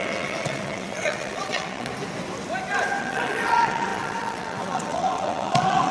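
Football players shouting and calling to one another on the pitch, with longer held calls about halfway through and near the end. A few sharp knocks come through as well.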